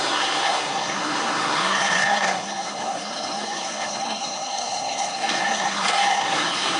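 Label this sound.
wood lathe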